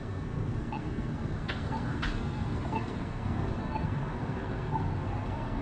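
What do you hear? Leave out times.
City street traffic: a steady low rumble of passing cars.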